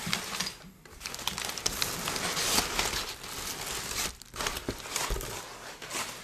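Clear plastic wrap around a boxed camera and brown kraft packing paper crinkling and rustling as the wrapped box is handled and pulled out of the shipping carton. The crackle is irregular and busy, easing off briefly about four seconds in.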